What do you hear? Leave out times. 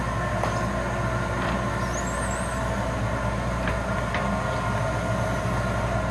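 Steady electric machine hum made of several constant tones.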